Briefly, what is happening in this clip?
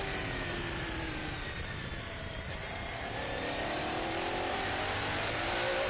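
S5000 race car's 5.0-litre Ford V8 at racing speed, heard on board.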